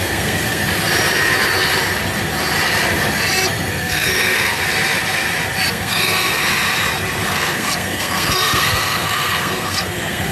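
Bandsaw cutting a thick plywood blank along a curved line: a steady, high-pitched cutting noise that swells and eases as the wood is fed into the blade, with a few brief dips.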